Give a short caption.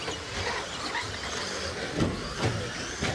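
Radio-controlled stock trucks racing on an indoor off-road track: small motors whining up and down in pitch as they speed up and slow down, with several sharp thumps from the trucks landing and hitting the track.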